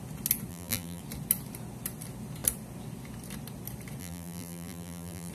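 Metal lock pick raking across the pins of a lock clamped in a steel bench vise: irregular sharp metallic clicks, a few a second, carried through the vise, over a faint low hum.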